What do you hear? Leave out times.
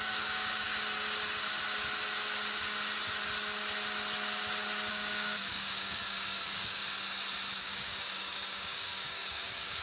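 A rotary power tool's sanding disc grinding rust off the steel of antique scissors. A steady motor whine runs under a loud, high grinding hiss, and the pitch and tone jump abruptly several times.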